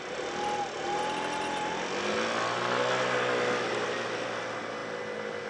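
A motor vehicle's engine rising and then falling in pitch over a few seconds, over steady street traffic noise.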